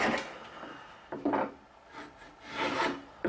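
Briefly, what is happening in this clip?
Small beech plane wedge being shaped by hand with fast back-and-forth abrasive strokes, wood rubbing against a rasp or abrasive. It comes in several runs of quick strokes separated by short pauses.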